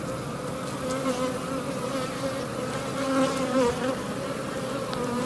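Many honey bees buzzing on a brood frame lifted from the hive: a steady hum whose pitch wavers slightly, swelling a little in the middle.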